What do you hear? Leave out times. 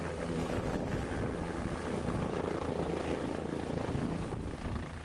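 Leonardo AW169 helicopter's twin Pratt & Whitney PW210A turboshaft engines and main rotor at takeoff power as it lifts off and climbs away.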